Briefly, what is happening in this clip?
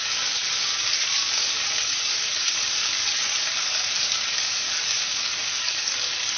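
Marinated dried anchovies (nethili karuvadu) sizzling in hot oil in a saucepan as handfuls are dropped in: a steady hiss with a few faint pops.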